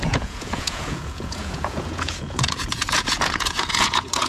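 Wind buffeting the microphone on open water, with a steady low rumble. From about two and a half seconds in there is a quick run of knocks and clatter from handling on the boats.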